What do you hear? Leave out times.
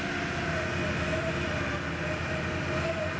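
Heavy construction machinery running, the drilling rig and wheeled excavator on a bored-pile job.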